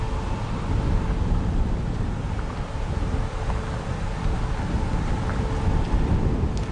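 Wind buffeting the microphone: a heavy, gusting low rumble that swells and eases over a few seconds.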